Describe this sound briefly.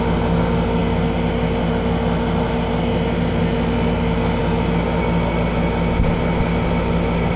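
Steady cabin hum inside a new Toyota car while it is being driven, with a few faint constant low tones.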